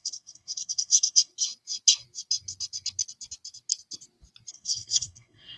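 A Stampin' Blends alcohol marker's tip scratching on cardstock in quick, short strokes, about five a second, as a stamped image is shaded.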